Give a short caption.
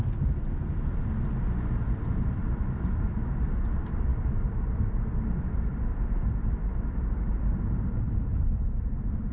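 Car driving on city streets: a steady low rumble of engine and tyres.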